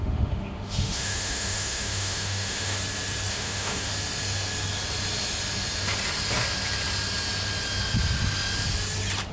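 Electric power drill spinning up about half a second in and running steadily with a high whine, then cutting off just before the end.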